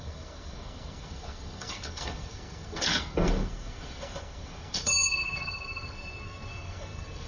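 Cab of an NS ICM electric train running: a steady low rumble with scattered knocks, the loudest a heavy thump about three seconds in. About five seconds in comes a single clear bell-like ding that rings for a second or two.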